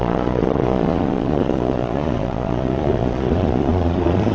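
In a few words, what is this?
engine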